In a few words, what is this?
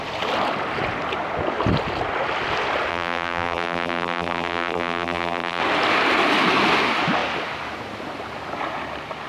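ocean waves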